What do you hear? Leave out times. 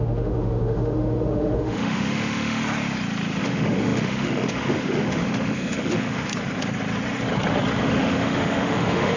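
BMW R1250GS boxer-twin engine running steadily while riding, heard from a camera mounted on the bike.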